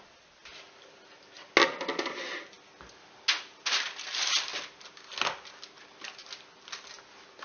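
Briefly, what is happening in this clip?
Kitchen clatter as a metal baking tray and other kitchenware are handled: a series of knocks and clanks with some rustling.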